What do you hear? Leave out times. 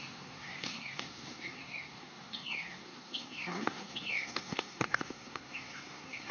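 Small birds chirping on and off.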